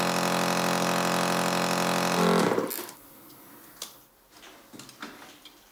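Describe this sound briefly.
Motor of a bottle-filling machine humming steadily.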